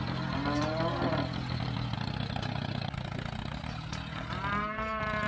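Two drawn-out cattle moos, a shorter one about half a second in and a longer, louder one near the end, over a steady low engine hum.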